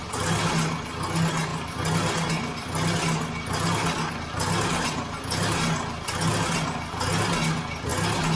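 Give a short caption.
Ford 600 tractor's four-cylinder gasoline engine idling steadily with a regular pulsing beat, running on a newly fitted aftermarket carburetor.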